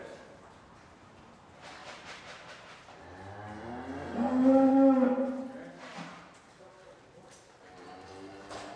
Penrith, UK - Farm noises
In the sheds of a large dairy and sheep farm.
North West England, England, United Kingdom, 17 May, 10:51